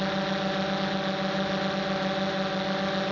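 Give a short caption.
DJI Phantom 1 quadcopter's motors and propellers running steadily in flight, heard close up through the camera on board: an even hum made of several held tones.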